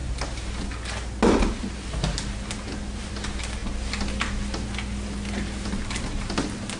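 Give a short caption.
Hand-pump trigger spray bottle squirting cleaning fluid onto window glass.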